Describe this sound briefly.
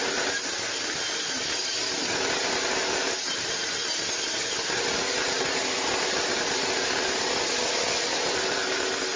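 Vertical band saw sawing lengthwise through a log.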